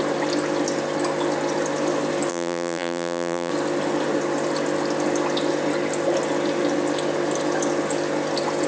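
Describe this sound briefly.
Aquarium filter running: a steady trickle of water with many small bubbling pops over a steady hum.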